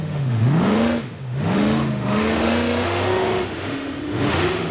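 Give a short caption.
Rock bouncer buggy's newly supercharged 6.0-litre V8 revving hard in repeated bursts, its pitch rising and falling again and again as the throttle is stabbed and released on the climb.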